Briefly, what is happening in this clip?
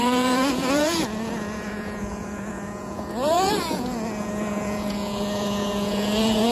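Traxxas T-Maxx's TRX 2.5 two-stroke nitro engine running and revving, with several quick rises and falls in pitch as the RC truck is driven.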